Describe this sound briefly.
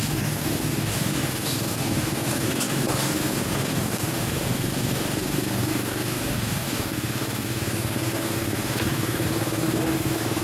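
A motor running steadily with a low, even hum, with a few faint clicks.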